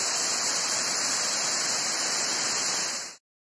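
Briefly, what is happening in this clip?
Waterfall water pouring and splashing over rocks, a steady rushing noise.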